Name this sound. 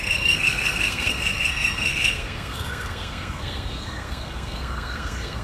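insect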